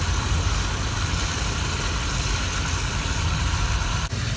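Duck eggs cooking in a wok over a wood fire, sizzling with a steady hiss, over a steady low rumble.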